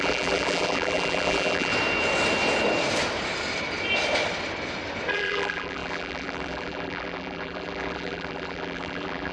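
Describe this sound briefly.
Passenger train coaches rolling past at speed.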